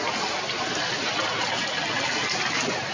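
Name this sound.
voices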